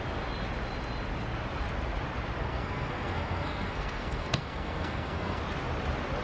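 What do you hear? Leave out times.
Open-air ambience at a football pitch during play.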